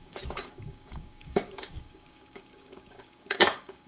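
Light metallic clicks and taps of steel pistol parts being handled as the hammer is pressed against its mainspring and worked into the frame of a High Standard Victor .22 pistol, with one louder knock about three and a half seconds in.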